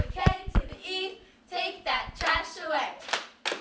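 Young girls' voices in a clapping chant, with several sharp hand claps in the first second.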